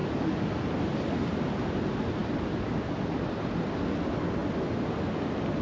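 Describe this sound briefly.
Steady, even rushing ambient noise outdoors, with no distinct events in it.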